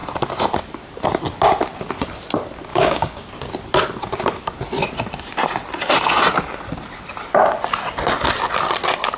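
Foil Pokémon card booster packs and a cardboard booster box being handled: the box lid is opened and the packs pulled out, giving irregular crinkling and rustling with a few sharper crackles at uneven moments.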